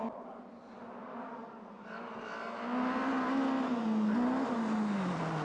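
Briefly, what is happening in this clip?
Small rally cars driven hard one after another on a snow-covered forest stage. Their engines rev high and drop back again and again with each gear change and throttle lift as they pass.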